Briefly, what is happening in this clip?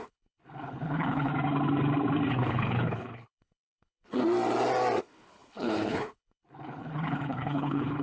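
Bear roaring.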